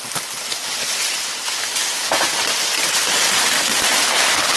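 A palm tree falling after being pushed over by hand, its fronds and the brush it tears through rustling and crackling with many small snaps. The noise builds steadily, is loudest about four seconds in as it comes down, then fades.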